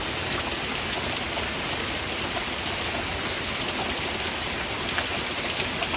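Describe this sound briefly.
Heavy rain falling steadily: an even hiss dense with the ticks of individual drops, with no swells or breaks.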